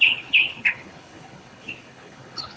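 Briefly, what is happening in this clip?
Small birds singing.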